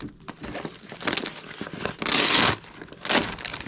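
Plastic wrapping crinkling and a cloth pouch rustling as hands dig a bagged power cord out of an accessory pouch, in irregular bursts with the loudest crinkle about two and a half seconds in.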